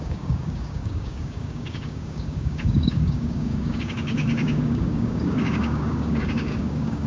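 Three short rattling animal calls in the second half, over a steady low hum that sets in about three seconds in.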